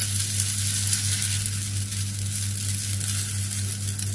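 Rava (semolina) batter sizzling gently on a hot oiled nonstick tawa: a steady fine hiss with faint crackles. A steady low hum runs underneath.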